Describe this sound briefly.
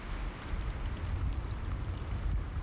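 A running stream's steady rush.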